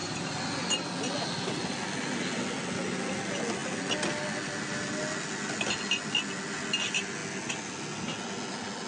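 Glasses and metal utensils clinking several times at a street drink stall, over steady street traffic and background noise.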